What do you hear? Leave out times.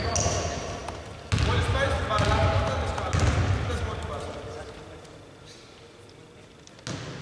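Live basketball play on a hardwood court.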